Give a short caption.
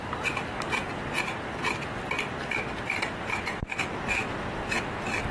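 Ingredients being cut with a blade.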